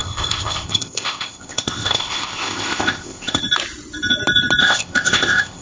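Tip of a steel twist drill bit dragged across the teeth of a radial drill spindle's gear rack. It makes about five quick runs of metallic clicks, each with a ringing tone.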